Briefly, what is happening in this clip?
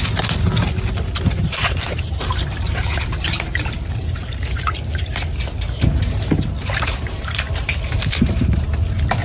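Crisp leaf lettuce being torn apart and rustled by hand: irregular snaps and crackles of stems and leaves.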